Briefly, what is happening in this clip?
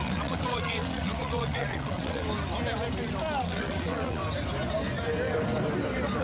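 Two drag-race cars' engines idling at the starting line, a steady low rumble throughout, with a crowd talking over it.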